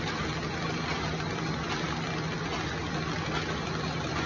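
Paper bag-making machine running, kraft paper web feeding over its steel rollers: a steady, even mechanical din with a constant low hum.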